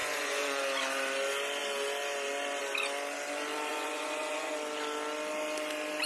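Mini tractor engine running as the tractor drives off, its pitch wavering slightly with the throttle. A few brief high chirps sound near the end.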